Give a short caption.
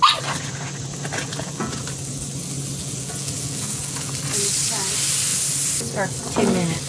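Bacon sizzling on a Blackstone flat-top griddle.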